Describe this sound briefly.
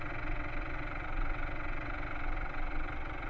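Toyota Land Cruiser KDJ125's 3.0-litre four-cylinder turbodiesel running at low speed over a rutted dirt track, with a few knocks as the vehicle jolts over the ruts.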